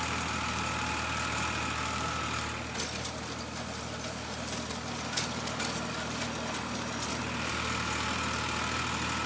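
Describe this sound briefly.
Farmtrac 60 tractor's three-cylinder diesel engine running steadily while the tractor drives through a field, heard from the driver's seat.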